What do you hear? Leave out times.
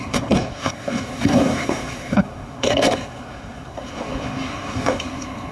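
Scattered knocks, clicks and rustling of a person moving about and handling things in a small room.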